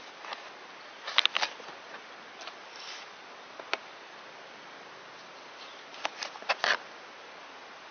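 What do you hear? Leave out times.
Kitchen knife cutting a dragon fruit on a tray: irregular sharp clicks and taps as the blade slices through the skin and knocks against the tray.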